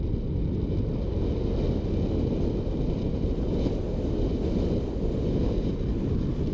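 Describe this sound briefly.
Steady, loud wind rush buffeting the microphone at speed on a fast downhill ride, with a faint steady whine above it.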